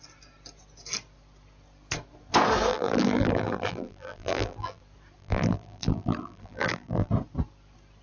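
A string of sharp knocks and clatters as hard objects and tools are picked up and set down on a workbench, busiest about two and a half to three seconds in, one clinking with a brief ring.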